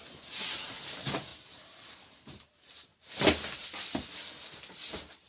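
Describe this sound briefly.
A heavy cardboard box being handled, lifted and set down on a chair: scraping and rustling of cardboard with several knocks.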